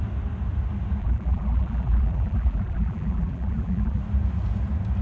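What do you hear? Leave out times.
Steady low rumble of a freight train's diesel locomotives.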